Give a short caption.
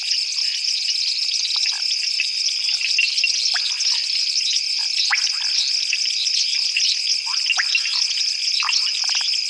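Night chorus of frogs and insects: a steady high insect trill throughout.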